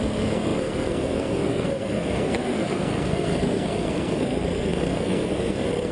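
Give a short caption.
Go-kart engine running under the driver, its pitch rising and falling over and over as the kart speeds up out of corners and eases off into them.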